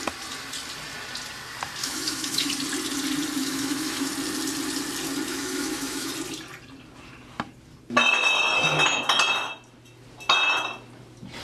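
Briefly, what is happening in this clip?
Water running steadily, like a tap into a sink.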